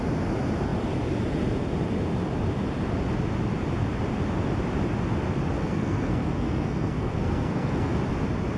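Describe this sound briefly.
Baspa River in full flow, fast whitewater rushing over rocks in a steady, loud, unbroken wash of noise.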